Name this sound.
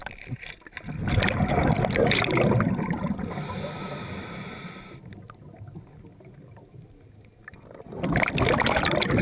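scuba bubbles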